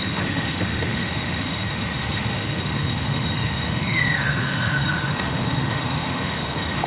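Steady low background rumble with a constant high whine throughout. About three and a half seconds in, a short tone slides down in pitch and then holds for under a second.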